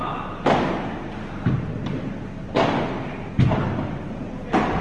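Padel rally: the ball struck back and forth by padel rackets and bouncing on the court, about six or seven sharp hits roughly a second apart, each ringing on in the echo of a large indoor hall.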